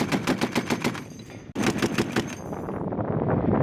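Browning M2 .50-calibre heavy machine gun firing in bursts at about eight rounds a second. A burst of about a second stops, and after about half a second a shorter burst of about six rounds follows. A lower rushing noise follows to the end.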